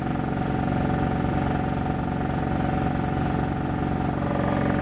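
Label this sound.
air compressor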